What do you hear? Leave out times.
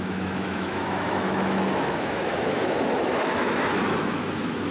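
Outdoor street noise: a steady low hum.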